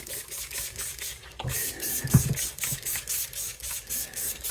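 Trigger spray bottle spraying water in a rapid, even series of short hissing squirts, several a second, wetting a microfibre cloth, with a soft bump or two about halfway through.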